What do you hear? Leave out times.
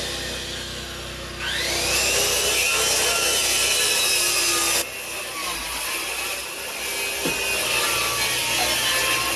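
Corded circular saw plunge-cutting into a plywood wall.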